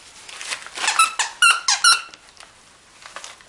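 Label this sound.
squeaky toy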